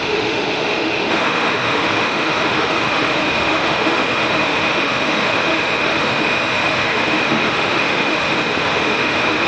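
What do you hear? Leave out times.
Jet turbine running steadily: a constant broad rush with a high, unchanging whine.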